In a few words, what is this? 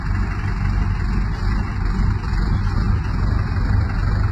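tractor engine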